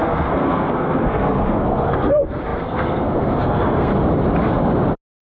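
Rushing water and wind buffeting an action camera held at the water surface in the surf, a steady noisy wash. A short gliding tone sounds once about two seconds in, and everything cuts off suddenly about four and a half seconds in.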